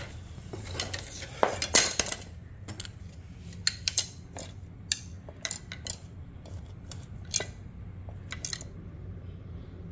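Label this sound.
fishing rod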